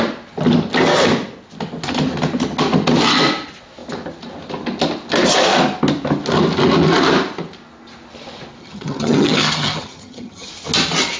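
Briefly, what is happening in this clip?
Bar clamps being loosened and slid off a glued bent wooden lamination.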